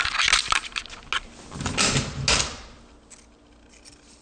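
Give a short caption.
Rustling and clicking handling noise as the camera is picked up and moved.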